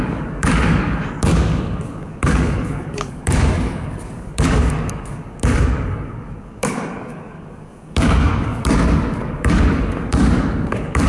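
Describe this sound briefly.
Basketball dribbled on a sports hall floor, each bounce a sharp slap with a short echo.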